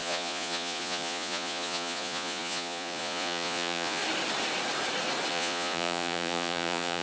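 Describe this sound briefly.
Six-colour Komori LS640 sheetfed offset press running: a steady, dense mechanical clatter of rapid clicking over a constant wash of noise.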